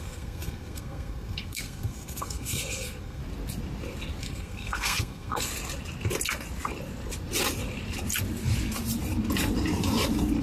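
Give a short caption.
A person eating takeout shrimp lo mein and fried rice.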